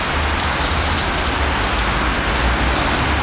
Maribor, Vodnikov Trg, market - rain on monday afternoon